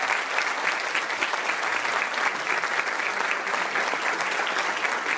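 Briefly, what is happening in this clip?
Audience and choir applauding: a dense, steady clapping of many hands.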